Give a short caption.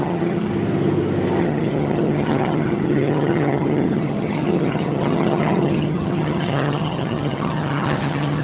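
A steady low engine drone made of several held tones that shift slightly in pitch.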